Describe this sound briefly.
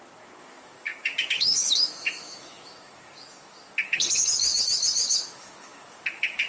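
Common blackbird (Eurasian blackbird) calling in five bursts of rapid, repeated high notes.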